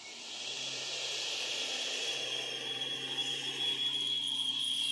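Turbocharged 4x4 engine revving hard under load, with a steady high turbo whistle, as its wheels spin through bog mud. The sound builds over the first second and then holds.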